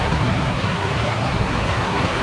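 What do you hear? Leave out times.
Small waves from the bay washing in over a shallow sandy shore.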